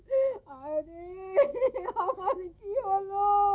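An elderly woman wailing and sobbing in grief. She gives broken, wavering crying cries, then one long drawn-out wail near the end.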